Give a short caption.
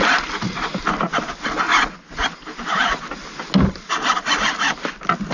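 Handling noise in a plastic kayak while a fish is played and landed: rustling and scraping with three sharp knocks against the hull.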